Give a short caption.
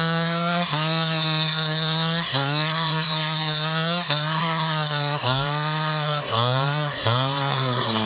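Maestro MT 6500 two-stroke chainsaw cutting through an old teak log.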